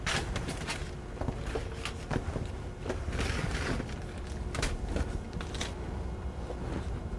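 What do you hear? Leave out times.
Hands lifting and laying ropes of bread dough on a parchment-lined sheet pan while braiding: light rustling of the parchment paper with scattered small clicks and taps, irregular and spread through the whole stretch.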